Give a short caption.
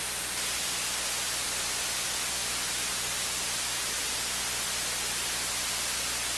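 Steady, unchanging static hiss with a low hum underneath, typical of the audio track on an analog FPV video link recording. It does not follow the jet's throttle.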